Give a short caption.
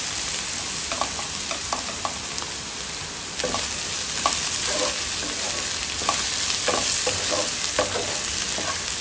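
Chopped onions frying faintly in a granite-coated nonstick wok, a steady sizzle under light scraping taps of a wooden spatula stirring them.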